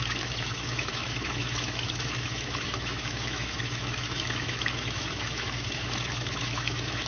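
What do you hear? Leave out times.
Small garden pond waterfall: water trickling and splashing down stacked stone ledges into the pond, a steady, even splashing with no change.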